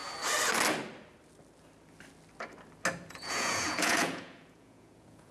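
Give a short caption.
A cordless impact driver with a socket tightens down two bolts. Each run is a short whir that breaks into rapid hammering as the bolt seats.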